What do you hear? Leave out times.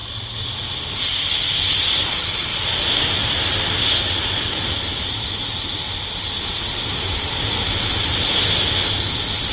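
Honda Nighthawk 750's air-cooled inline-four engine running under way, mixed with wind rushing over the microphone.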